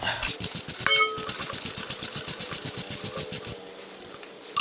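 A ringing metal clink, then a ratchet clicking rapidly, about a dozen clicks a second for some two and a half seconds, as the oil drain plug is backed out of the E46 M3's oil pan. Another short metallic clink comes near the end.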